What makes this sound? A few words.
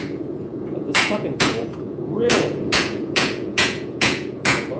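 hammer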